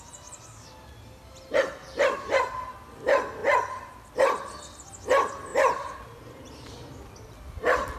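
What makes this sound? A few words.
dog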